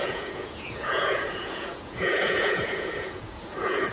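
A man's faint, audible breathing, a breath in or out every second or so, while he holds a standing yoga lunge.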